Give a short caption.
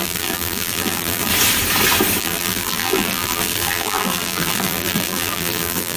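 Kitchen tap running steadily into a plastic basin of water in a stainless steel sink.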